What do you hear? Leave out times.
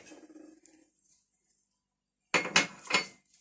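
A drinking glass and a plastic blender jug knocking and clinking on a granite countertop.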